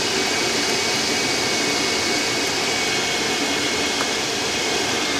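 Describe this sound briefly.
Steady rush of air past the canopy inside the cockpit of a Speed Astir glider in flight.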